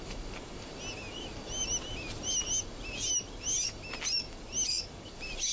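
Sandgrouse chicks peeping: a quick series of short, high cheeps, starting about half a second in and growing louder.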